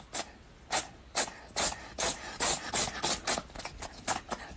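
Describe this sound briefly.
A dog lapping water from its bowl in soft irregular laps.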